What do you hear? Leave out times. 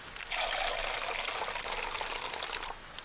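Red wine poured from a foil wine bag into metal camping mugs: two pours, one after the other, with a short break between, the wine frothing as it fills the mugs.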